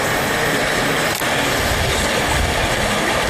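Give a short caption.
Steady outdoor background noise of water and wind.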